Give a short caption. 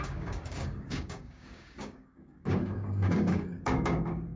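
Elevator's Zremb automatic car doors working.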